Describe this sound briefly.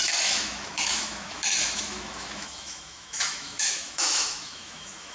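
Metal spoon clinking and scraping against a ceramic bowl while stirring shredded potato and pork in batter: a series of sharp, irregular clinks, about seven in all.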